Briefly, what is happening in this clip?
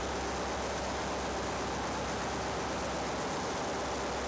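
Ship's engine-room machinery running: a loud, steady mechanical din with a deep hum underneath that dips out briefly a few times.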